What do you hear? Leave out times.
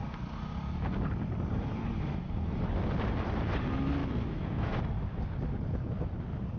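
Heavy wind buffeting on a helmet camera's microphone over the running single-cylinder four-stroke engine of a Yamaha WR250R dirt bike riding a gravel track, with a few sharp knocks from the bike going over bumps.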